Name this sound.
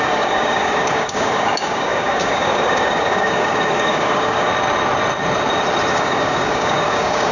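lathe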